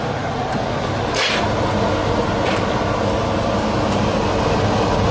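Zanussi integrated cooker hood's extractor fan running with a steady whir, with one sharp knock about a second in.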